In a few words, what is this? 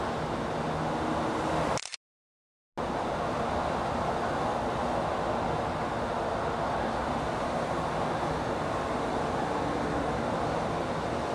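traffic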